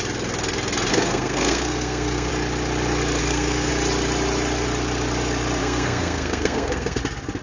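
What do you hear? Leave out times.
Woodland Mills HM130MAX portable bandsaw mill running, its gas engine working steadily under load as the band blade cuts along a log.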